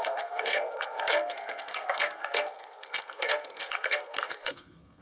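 Ratcheting wrench clicking in quick, uneven runs as it turns a rusty exhaust flange bolt loose. Near the end comes a short pause, then one louder sharp metal knock.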